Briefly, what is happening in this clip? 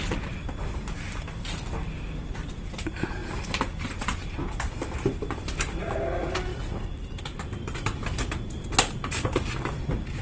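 A young Garut sheep's hooves clicking irregularly on stone paving as it walks.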